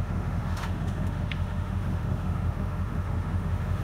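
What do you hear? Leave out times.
Steady low electrical hum of a CNC-converted milling machine standing powered up, with a couple of faint ticks.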